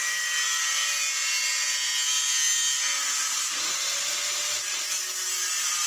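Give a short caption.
A few knocks.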